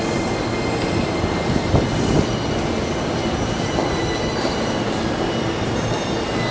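Moving train heard from inside a car: a steady rumble of wheels on rail with thin, high wheel squeal over it, and two short knocks a little after one and a half seconds in.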